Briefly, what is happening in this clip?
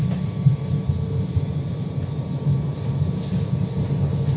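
Tram running along the rails, heard from inside the car: a steady low rumble of wheels and running gear with scattered light clicks.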